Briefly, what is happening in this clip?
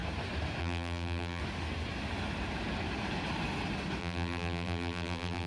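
Freight cars of a long mixed freight train rolling past at speed, their wheels clicking over the rail joints.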